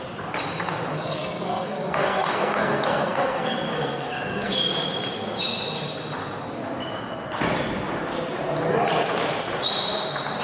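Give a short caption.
Table tennis play: the ball clicking off the paddles and bouncing on the table in quick runs of sharp clicks, with indistinct voices talking in the background.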